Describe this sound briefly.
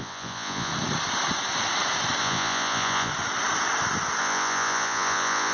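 Small waterfall: water pouring over a rock ledge in a steady, even rush.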